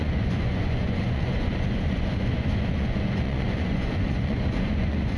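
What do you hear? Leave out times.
Steady, loud running rumble of a Hokkaido Shinkansen train at speed, heard inside the passenger cabin as it runs through a tunnel, with a faint steady high tone above it.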